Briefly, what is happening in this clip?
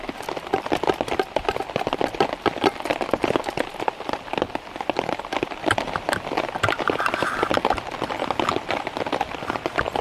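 Rain falling on a tarp shelter: a dense, irregular patter of drops.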